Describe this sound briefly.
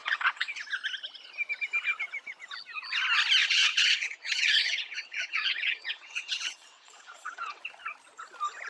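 Rosella calling: bursts of fast chattering and squawky notes, with short clear whistled notes in between.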